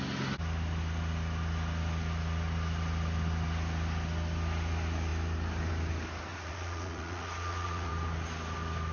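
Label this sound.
boat engine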